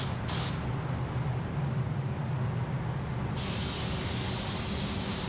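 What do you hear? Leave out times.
Gravity-feed air spray gun hissing as it sprays paint, in repeated bursts with short breaks as the trigger is pulled and released, over a steady low hum.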